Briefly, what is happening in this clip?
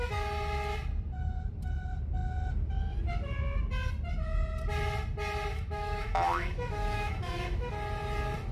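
Basuri 'telolet' multi-trumpet horn playing tunes note by note, heard from inside the car cabin over steady road rumble.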